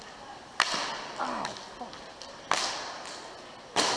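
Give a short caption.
Roller hockey play heard from the helmet: hockey sticks clacking together and slapping the puck, a series of sharp, irregular knocks that echo around the rink, over the steady roll of inline skate wheels on the rink floor.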